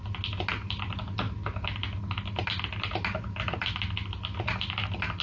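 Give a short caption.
Fast continuous typing on a KBD75v2 custom 75% mechanical keyboard with fully modded Zealios v2 tactile switches and GMK Dolch keycaps: a dense stream of key clacks.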